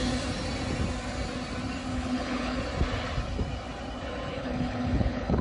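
Tail end of a double-stack intermodal freight train rolling past on welded rail, its wheel and car rumble fading as the last well cars move away. A low rumble swells again near the end.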